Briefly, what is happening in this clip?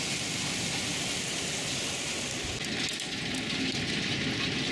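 Heavy rain falling steadily.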